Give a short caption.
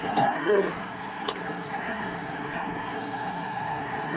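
HAMAC TS series skid steer loader running with its backhoe attachment digging, a steady droning hum with a whine on top. A few short knocks and clanks break in now and then.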